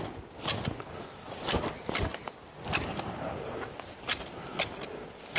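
Hand hedge shears snipping hornbeam foliage: about eight sharp, irregularly spaced snips as the two steel blades close against each other.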